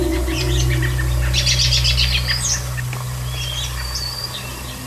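Small songbirds chirping and calling, with a quick run of chirps about two seconds in and a few thin whistled notes after it.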